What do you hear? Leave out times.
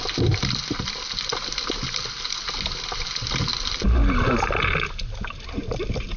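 Underwater sound on a coral reef: a steady hiss full of fine crackling clicks, broken by three short knocks.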